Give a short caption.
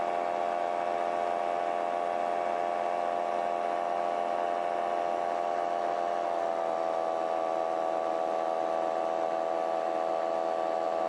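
Paramotor engine running steadily in flight, a constant drone.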